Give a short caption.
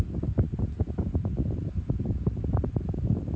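Blaupunkt and Schallen 16-inch plastic pedestal fans running on medium, their airflow buffeting the microphone with a rumbling rush that comes and goes. There are a few sharp clicks.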